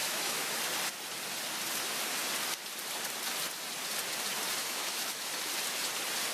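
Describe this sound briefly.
Hailstorm with heavy rain: a dense, steady hiss of hailstones and rain hitting wet pavement.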